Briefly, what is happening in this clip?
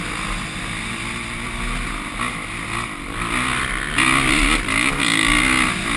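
Dirt bike engines running on a motocross track, the revs surging and easing off again and again as the bikes accelerate and back off, with wind noise on the microphone.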